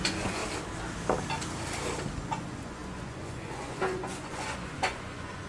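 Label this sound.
utensils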